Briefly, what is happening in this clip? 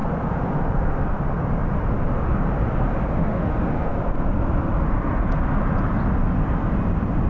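Cessna 525 business jet's twin Williams FJ44 turbofans during landing: a steady low rumble as it comes in and touches down.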